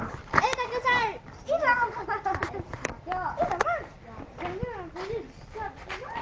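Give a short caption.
Children's voices talking, high and light.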